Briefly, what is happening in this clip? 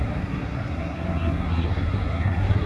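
Steady low outdoor rumble with a few faint, short high chirps.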